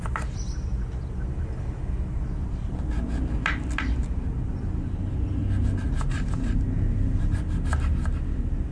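Kitchen knife cutting vegetables on a wooden cutting board: scattered sharp taps, the two loudest a few seconds in, then quicker runs of chops, over a low steady hum.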